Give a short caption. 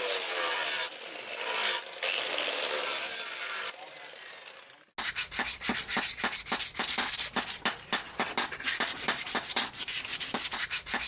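Angle grinder with a sanding disc grinding the steel knife blade.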